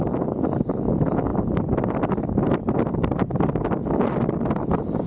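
Wind buffeting the microphone over the steady rumble of a kite buggy's wheels rolling on hard-packed sand, with frequent short knocks and rattles from the frame as it jolts along.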